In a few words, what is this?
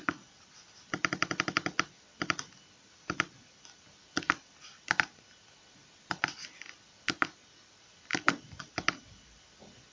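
phone keypad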